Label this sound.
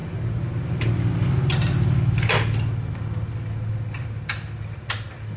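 backlight tubes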